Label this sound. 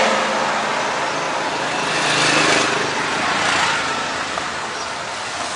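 tuk-tuk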